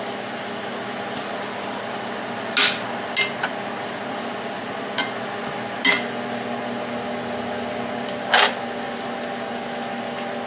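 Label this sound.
spoon and skillet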